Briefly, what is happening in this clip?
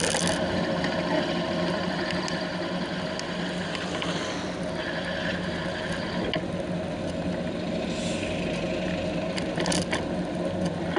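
Bicycle riding through slow town traffic, heard from a camera mounted on the bike: irregular clicks and rattles from the bike and camera mount over a steady hum of traffic.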